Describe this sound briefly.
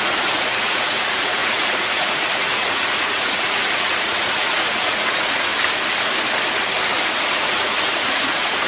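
Stream cascading over a rocky bed and a small waterfall.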